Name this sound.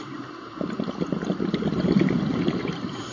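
scuba regulator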